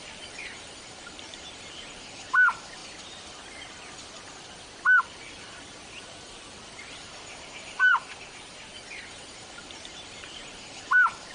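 A bird repeating a single short call, one note that rises and falls, about every three seconds, over a faint steady background hiss.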